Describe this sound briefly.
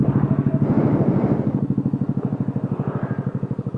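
Motor scooter engine idling with an even, rapid putter.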